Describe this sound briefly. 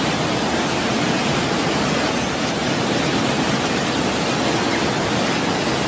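Steady rushing of a waterfall, an even, unbroken wash of water noise.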